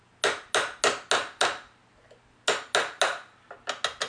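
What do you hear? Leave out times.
A small punch being tapped repeatedly to drive a small roll pin out of a Tavor rifle's front sight housing.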